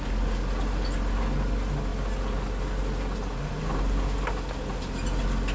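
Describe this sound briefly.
Off-road Jeep crawling slowly on a rocky trail.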